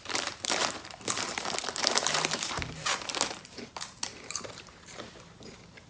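Doritos tortilla chips crunching as they are bitten and chewed, with the crinkle of the foil chip bag being handled near the start. The crunches come thick at first and thin out toward the end.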